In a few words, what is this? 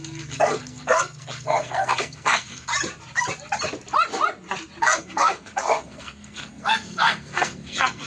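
dog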